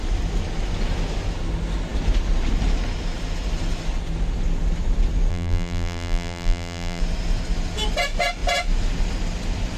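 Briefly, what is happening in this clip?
Goods truck driving on the road, its engine and road noise giving a steady low rumble, with horns tooting.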